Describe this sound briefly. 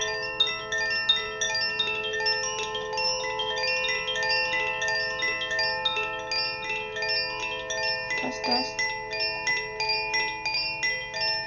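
Hand-held bamboo tube chime, moved gently so its striker keeps hitting the tuned chimes inside: a continuous wash of overlapping ringing tones with quick tinkling strikes.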